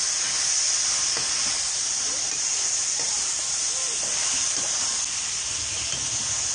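Sliced sponge gourd sautéing in a pan, sizzling steadily as a wooden spatula stirs it, with a few light taps of the spatula on the pan.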